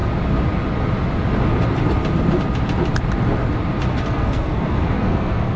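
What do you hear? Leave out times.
Keihan 8000 series electric train running along the line: a steady rumble of wheels on rail with a low hum, faint tones that come and go, and scattered light clicks.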